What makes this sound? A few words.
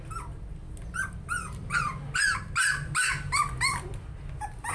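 puppy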